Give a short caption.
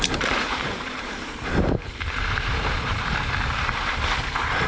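Mountain bike riding a dirt trail: wind rushing over the microphone and steady tyre and trail noise, with a few short knocks and rattles.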